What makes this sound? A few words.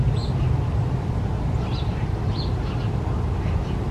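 songbird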